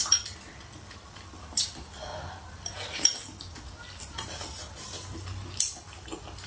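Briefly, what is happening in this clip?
Wooden chopsticks clicking against a ceramic rice bowl, several separate sharp clicks, between close-miked mouthfuls of eating.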